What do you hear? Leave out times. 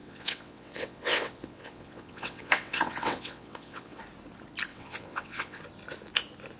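Close-miked eating: a person biting and chewing food.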